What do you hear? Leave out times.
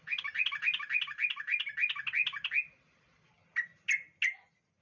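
Female yellow-vented bulbul (trucukan) giving its rolling breeding call, the sound of a hen in heat calling to males.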